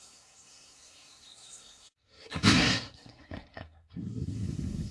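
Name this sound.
dog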